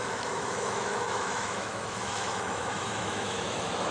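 Steady rushing outdoor noise with no clear single source, growing slightly louder toward the end, with a faint click about half a second in.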